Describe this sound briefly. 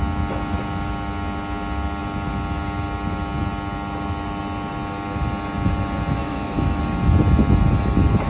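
Diesel railcar idling at the platform: a steady engine hum with several fixed tones.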